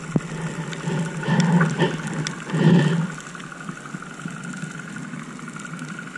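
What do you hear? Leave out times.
Muffled underwater sound: the faint, steady whine of a distant boat motor drifting slowly in pitch.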